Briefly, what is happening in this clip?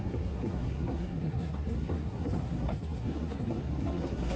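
Passenger train coach rolling along, its wheels clacking over rail joints above a steady rush of rolling noise and wind, heard at an open door or window of the coach.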